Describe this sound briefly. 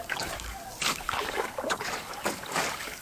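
A canoe being paddled across lake water: irregular paddle strokes dipping and splashing, with dripping and water sloshing against the hull.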